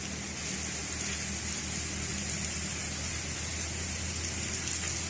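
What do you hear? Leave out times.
Heavy rain pouring steadily, a dense, even hiss.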